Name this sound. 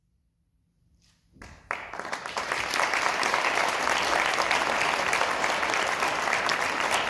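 audience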